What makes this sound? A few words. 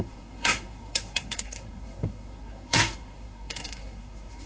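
hand tool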